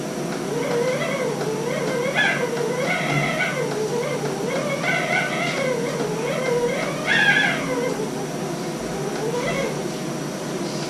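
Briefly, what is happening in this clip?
A pet animal crying over and over.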